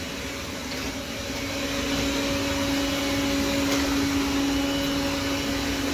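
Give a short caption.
Roborock S4 robot vacuum running at full suction power.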